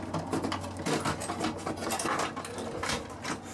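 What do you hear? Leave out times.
The front panel and tape mechanism of a Sony cassette deck being unclipped and slid off its sheet-metal chassis: irregular clicks, knocks and scrapes of plastic and metal as the assembly is handled.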